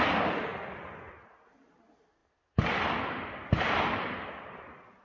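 Three shotgun shots: one at the start, then two close together about two and a half seconds later, each followed by a long echo dying away.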